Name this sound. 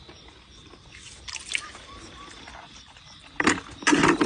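tongs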